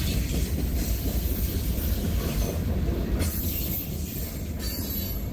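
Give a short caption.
Freight train cars rolling past on the rails: a steady rumble and rattle of boxcars and covered hoppers, with high wheel squeals coming and going.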